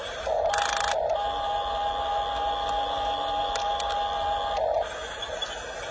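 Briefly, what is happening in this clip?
Electric track motors and gearboxes of a Huina RC toy bulldozer whining as it drives.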